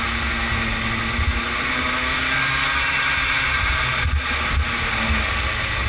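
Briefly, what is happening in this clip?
Kid kart's small engine heard from onboard at racing speed, its pitch rising and falling as the kart speeds up and slows, over a low buffeting rumble of wind on the microphone. A few sharp knocks cut in now and then.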